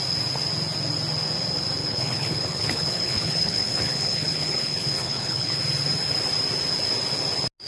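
Steady high-pitched drone of insects, a single continuous tone that holds unchanged throughout, over faint outdoor background noise.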